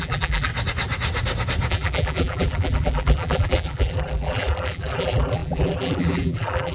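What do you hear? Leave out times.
A wooden-handled bristle brush scrubbing the lathered white leather of an Adidas Superstar sneaker in quick back-and-forth strokes.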